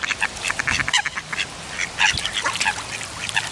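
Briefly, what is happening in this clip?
A flock of mallards and coots calling around a pond's edge.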